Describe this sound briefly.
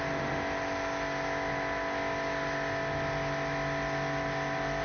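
Pressure washer running steadily: the pump's motor hum under the hiss of the water jet spraying a car's body panels as the shampoo is rinsed off.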